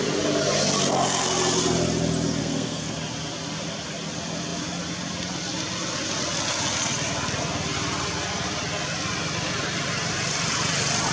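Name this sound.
vehicle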